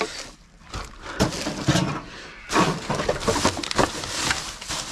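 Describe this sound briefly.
Plastic rubbish bags rustling and crinkling as gloved hands pull them about and rummage through a dumpster, with scattered knocks and clatter of containers, broken by a few short quieter pauses.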